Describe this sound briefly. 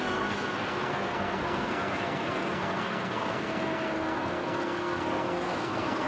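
Tuned Volvo 850 T5R's turbocharged inline five-cylinder engine heard from inside the cabin, pulling hard at speed over road and tyre noise.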